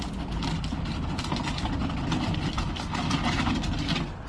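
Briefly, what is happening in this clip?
Washing machine being dragged and walked down a tarmac driveway.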